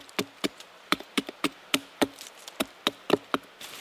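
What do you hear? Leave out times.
Hatchet splitting thin sticks of kindling against a log.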